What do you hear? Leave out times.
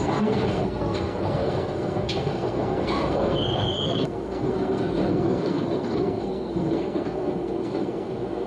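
Inside a JR West 227 series electric train running and slowing along a station platform.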